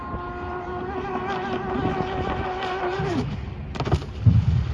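Electric RC hydroplane's motor whining at a steady high pitch as the boat runs, the pitch wavering slightly and then dropping away about three and a half seconds in. A sharp knock and a low thump follow near the end.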